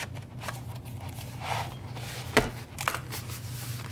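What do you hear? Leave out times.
Hands handling a stitched leather journal cover: soft rustling and sliding of leather and cards in its pockets.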